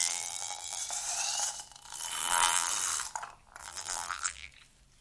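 Thick coloured glue and air being squeezed out through the cut neck of a long latex balloon: a hissing, sputtering rush with a thin, wavering squeal from the balloon's neck, coming in three bursts and stopping about four seconds in.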